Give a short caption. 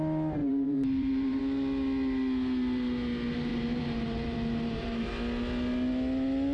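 BMW S1000RR's inline-four engine ridden hard around a race track, its revs climbing and falling several times with quick steps at gear changes. Wind rushes past throughout.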